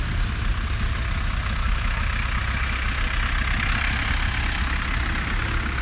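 Ford tractor engine running steadily at low revs as the tractor pulls a loaded passenger trailer slowly past close by.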